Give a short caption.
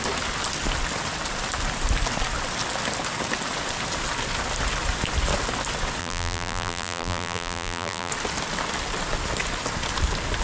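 Steady rain falling, with scattered drop ticks and small knocks.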